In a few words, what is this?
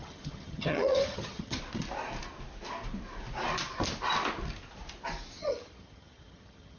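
dog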